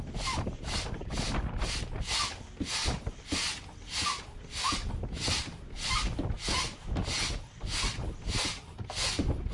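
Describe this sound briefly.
Hand pump inflating an inflatable stand-up paddleboard.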